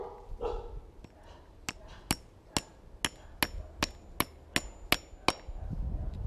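A hammer striking a small steel washer on a stone ledge, about ten sharp blows at two or three a second, some with a faint metallic ring, denting the washer so it will fit into a motorcycle exhaust outlet.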